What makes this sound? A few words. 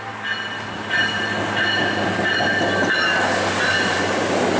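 commuter train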